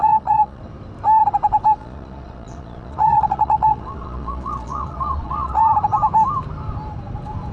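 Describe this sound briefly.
Zebra dove (perkutut) cooing. It opens with a rapid run of about a dozen short coos.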